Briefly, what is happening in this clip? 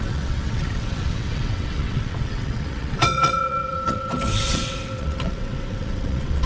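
Steady low rumble of the 1925 W2-class tram standing at a stop, with road traffic.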